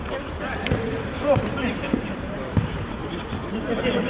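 Football being kicked on an artificial-turf pitch: several sharp thuds of the ball, the loudest about one and a half seconds in, with players' voices calling out.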